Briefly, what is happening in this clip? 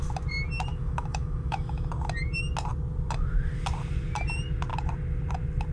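Hand-made foley of a horse walking through a wooden covered bridge.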